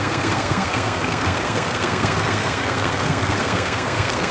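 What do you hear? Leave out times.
Steady rush of water falling from an artificial overhead rain shower onto people standing under it.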